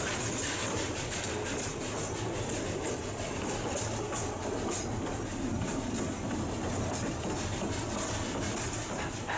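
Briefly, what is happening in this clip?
A steady rumble of a train running, heard from aboard a coach.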